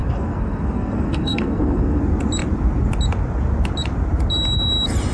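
RV Lock keyless compartment handle's keypad giving a short high beep at each key press as a code is entered, then a longer beep about five seconds in.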